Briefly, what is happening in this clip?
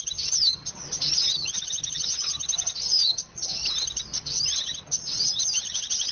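Dense chattering of many small songbirds, rapid high chirps overlapping without a break: a bird-lure recording of the kind hunters play to draw small birds in.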